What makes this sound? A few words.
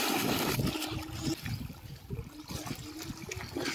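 water splashing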